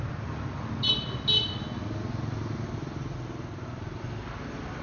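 Two short, high-pitched vehicle horn beeps about half a second apart, over a steady low engine and traffic rumble.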